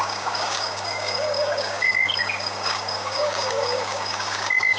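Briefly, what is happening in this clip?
A chorus of frogs calling at a waterhole.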